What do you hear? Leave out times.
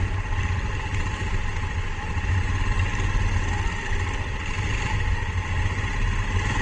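ATV (quad bike) engine running steadily as the quad is ridden, heard from on board, with a constant low rumble.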